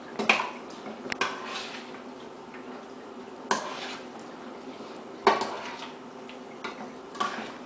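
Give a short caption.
A metal spoon stirring chicken in a thick yogurt marinade in a stainless steel pot.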